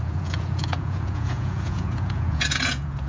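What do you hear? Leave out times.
Handling noise from a plastic jug and its tubing as drained gear oil is emptied into a container: scattered light clicks.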